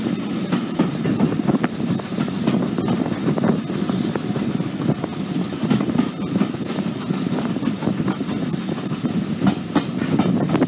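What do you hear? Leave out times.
Steam-hauled passenger train running at speed, heard from a carriage window: a steady rumble of the coaches with wheels clicking over the rail joints.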